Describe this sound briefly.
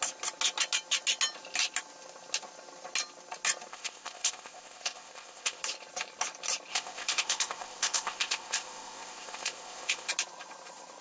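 Metal spatula scraping and clinking against a metal wok while stir-frying diced squash.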